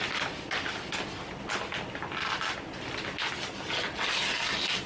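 A bag of cake mix crinkling and rustling as it is handled and opened, in irregular bursts of crackles.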